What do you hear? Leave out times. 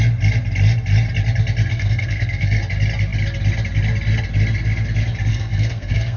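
1973 Dodge Charger's engine idling steadily with a deep, even exhaust pulse.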